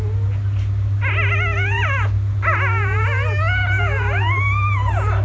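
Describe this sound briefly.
Newborn Labrador Retriever puppies whimpering and squeaking in short cries that bend up and down in pitch.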